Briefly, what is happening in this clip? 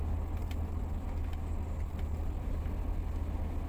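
Car engine and tyre noise while driving on a road, a steady low drone.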